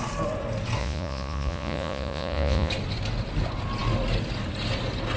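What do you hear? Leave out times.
Street traffic: engines and tyres on a cobbled road.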